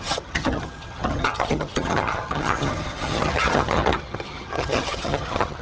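Electrical wire being fished down through a truck's engine bay: irregular rustling, scraping and clattering as the cable and hands rub against plastic and metal parts.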